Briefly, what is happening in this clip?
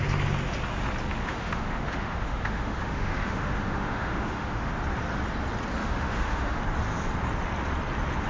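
City street traffic: the steady noise of passing cars.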